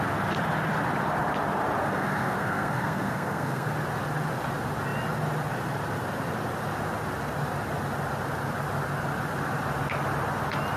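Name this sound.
traffic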